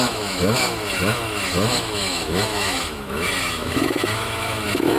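Small dirt bike engine, just kick-started, being blipped with the throttle over and over: the revs jump up and fall back about one and a half times a second, with two louder blips near the end.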